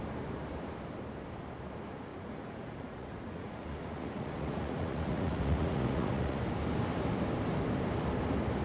Lüdao Township, Taitung County - Next to a large cliff
Next to a large cliff, sound of the waves, Traffic Sound
Zoom H2n MS +XY
Taitung County, Taiwan, October 2014